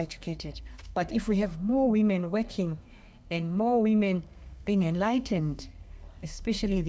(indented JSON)
{
  "title": "The DA's Office, Binga, Zimbabwe - There's a purpose for me being here...",
  "date": "2016-05-31 15:05:00",
  "description": "Mrs. Lydia Banda Ndeti, the District Administrator for Binga, gives us detailed insights in to the daily lives and situations of the rural women in this remote part of the country. As a widow and single mother, she compassionately feels for the women and girls in her district and encourage women to support each other.",
  "latitude": "-17.62",
  "longitude": "27.34",
  "altitude": "628",
  "timezone": "Africa/Harare"
}